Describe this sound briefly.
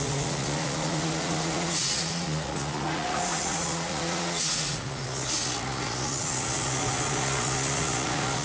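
Turbocharged Fiat Seicento race car's engine at racing speed, heard from inside the stripped cabin.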